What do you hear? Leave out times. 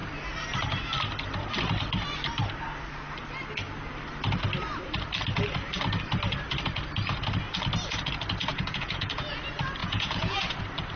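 Typing on a computer keyboard: quick, irregular key clicks in runs.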